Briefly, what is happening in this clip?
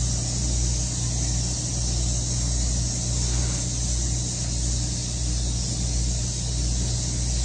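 Eastern diamondback rattlesnake rattling: a steady, high buzz of the tail's keratin segments that keeps on without a break, over a low hum.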